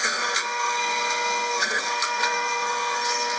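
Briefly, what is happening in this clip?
Benchtop drill press running steadily with a whine, boring holes in a wooden shelf, with scattered light clicks and knocks as the board is moved and drilled.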